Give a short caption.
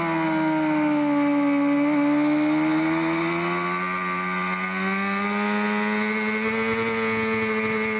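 Honda CBR600RR's inline-four engine at race pace. It holds high revs.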